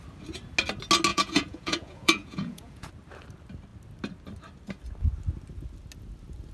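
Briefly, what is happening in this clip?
Scattered clinks, taps and knocks of cookware and utensils being handled during cooking.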